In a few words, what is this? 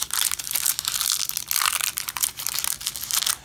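foil wrapper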